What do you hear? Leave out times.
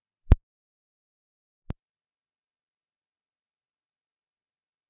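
A steady, very high-pitched pure tone played as an ultrasonic dog-whistle sound for calling dogs.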